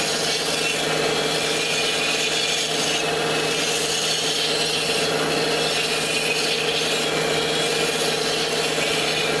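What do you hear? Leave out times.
Power-driven rotary cutter cutting into a silver maple blank on a wood lathe: a steady motor hum under a rasping scrape of wood.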